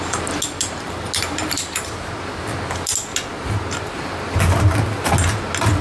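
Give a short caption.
Spanner clicking and scraping on steel nuts as the bolts holding a submersible pump's suction casing to its motor are tightened: irregular metallic clicks and ticks.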